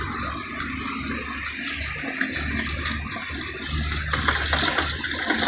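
Outdoor background noise: a steady rushing hiss, with wind buffeting the microphone in uneven low gusts. It grows a little louder in the second half.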